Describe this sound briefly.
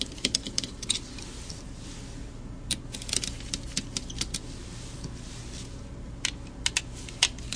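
Small screws and a screwdriver clicking and tapping as a computer mouse's circuit board is unscrewed and lifted from its plastic shell. Scattered light clicks.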